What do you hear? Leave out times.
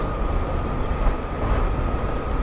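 Wind rushing over the microphone of a moving motorcycle, with the engine running steadily underneath and a faint steady whine.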